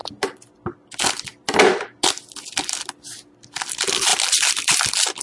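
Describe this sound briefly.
Foil wrapper of a Panini Limited hockey card pack being torn open and crumpled by hand, in irregular spells of crackling.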